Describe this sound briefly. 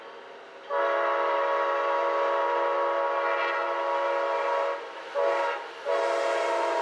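A rapid, steady crossing-bell ringing.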